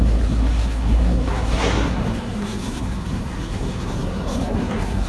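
Hand writing on a textbook page: soft scratching strokes on paper, the longest about a second in.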